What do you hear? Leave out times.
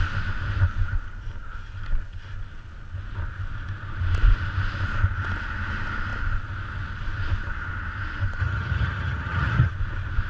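Skis hissing through powder snow with wind rumbling on the helmet camera's microphone.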